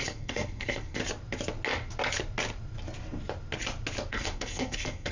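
Deck of tarot cards being overhand shuffled by hand: a quick run of soft card slaps at about four a second, with a short pause a little after the middle.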